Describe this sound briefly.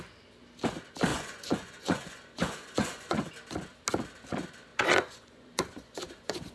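Kitchen knife chopping fresh spinach and cilantro on a wooden cutting board.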